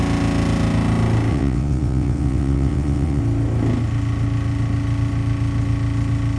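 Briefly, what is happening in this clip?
Automatic pre-roll joint-making machine running with a steady motor hum.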